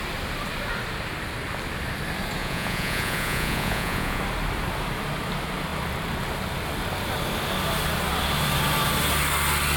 Zhuwei, New Taipei City - walking in the Street
Traffic Noise, Garbage truck arrived at the sound, People walking in the street, Various businesses voices, Binaural recordings, Sony PCM D50 + Soundman OKM II
26 October 2013, 19:20